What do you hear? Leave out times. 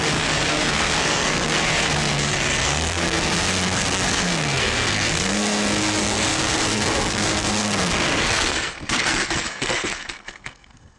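Electric RC Super Cub in flight, heard from its onboard camera: loud wind rush over the microphone, with the motor and propeller hum rising and falling in pitch with the throttle.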